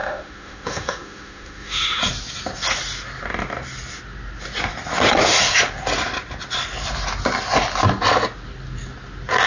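Cardboard box of a paring knife set handled and turned over in the hands: faint scattered rustles and scrapes of fingers sliding on the cardboard, the loudest a little past five seconds in, with a few lighter ones near the end.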